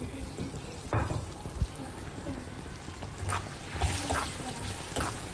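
Metal ladle stirring chillies, tomato and brinjal in a metal kadai: the vegetables sizzle steadily, and the ladle clinks and scrapes sharply against the pan every second or so.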